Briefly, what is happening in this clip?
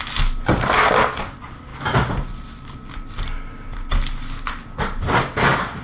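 Cardboard trading-card box and its plastic wrapping being torn open and handled by hand: irregular tearing and crinkling, cardboard rustling and a few sharp knocks.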